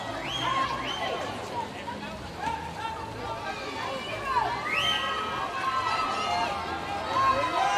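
Spectators and teammates shouting and cheering swimmers on in an indoor swimming hall: several high voices calling over one another in long, rising yells.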